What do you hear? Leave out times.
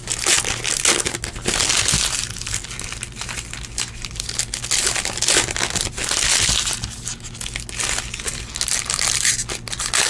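Foil wrapper of a trading-card pack being torn open and crumpled by hand, in irregular bursts of crinkling.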